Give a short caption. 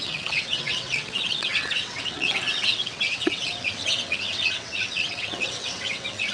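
A brood of desi chicks peeping without pause, many high, quick peeps overlapping, with a few lower clucks from the hen now and then.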